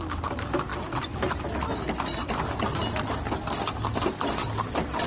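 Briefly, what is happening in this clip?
Hooves of several horses and mules clip-clopping at a walk on an asphalt road, an irregular overlapping patter of hoof strikes over a steady low rumble from a line of horse-drawn carts.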